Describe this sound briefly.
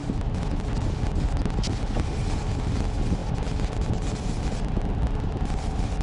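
A machine running steadily with a low droning hum.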